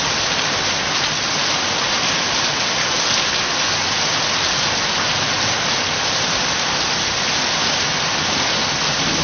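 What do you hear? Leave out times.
Steady rain falling: an even, unbroken hiss of countless drops, brightest in the high range.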